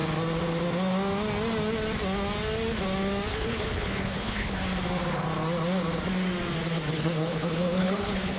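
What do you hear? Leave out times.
Vortex ROK Shifter's 125cc two-stroke kart engine running hard on a lap.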